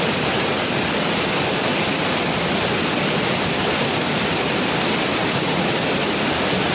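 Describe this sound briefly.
River rapids: fast whitewater rushing and churning over and around a boulder in a steady, unbroken wash of noise.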